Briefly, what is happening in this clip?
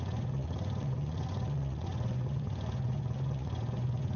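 A few scattered knocks and clicks.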